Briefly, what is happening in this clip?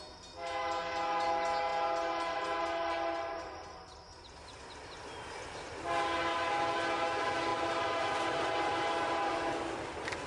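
Train horn sounding three long blasts, each a chord of several steady tones, over a low rumble.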